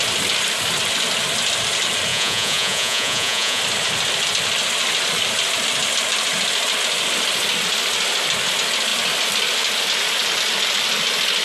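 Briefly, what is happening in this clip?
Tractor engine running steadily under load, driving a front-mounted Al-Haseeb reaper binder that is cutting standing wheat. A steady high rushing noise lies over the engine throughout.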